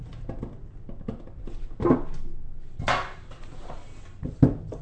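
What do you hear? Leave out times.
A sealed cardboard box of trading cards being unwrapped and opened by hand: packaging crinkled and torn, cardboard slid and handled, in irregular rustles and light knocks.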